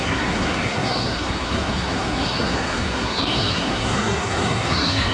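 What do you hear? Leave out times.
Countryside ambience.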